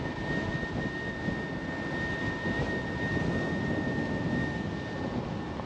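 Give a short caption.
Kaabo Wolf King GT dual-motor electric scooter ridden at high speed: steady rushing wind noise with a high, steady electric motor whine and lower whine tones that rise and fall with speed.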